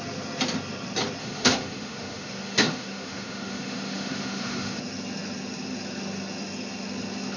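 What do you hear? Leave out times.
Ceiling fan stator winding machine's motor running with a steady hum as it winds copper wire onto a stator.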